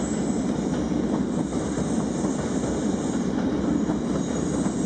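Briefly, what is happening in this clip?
NS ICM intercity electric multiple unit rolling through the station at speed, with a steady heavy wheel rumble and clatter over the rails.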